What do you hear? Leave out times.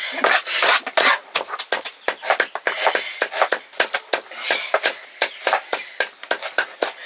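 Cleaver chopping raw pork on a wooden chopping block, mincing it.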